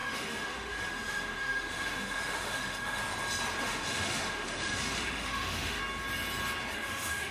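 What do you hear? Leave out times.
CSX double-stack intermodal freight train rolling through a grade crossing.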